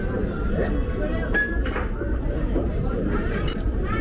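Busy restaurant dining room: steady background chatter with dishes and cutlery clinking, including a few sharp clinks and one short ring about one and a half seconds in.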